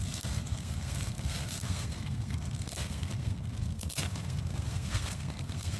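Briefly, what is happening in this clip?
Purple kale leaves and dry leaf litter rustling and crackling as leaves are picked from the plant by hand, with irregular sharp crackles and snaps over a steady low rumble.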